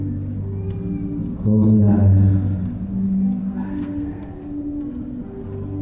W 14th Ave Pkwy Denver, CO - DAM Yoga: North Building
The Denver Art Museum was hosting a yoga class in the large main room of the North Building